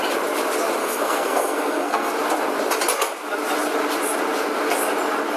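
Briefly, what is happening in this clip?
Prague Metro M1 train running at speed, heard from inside the car.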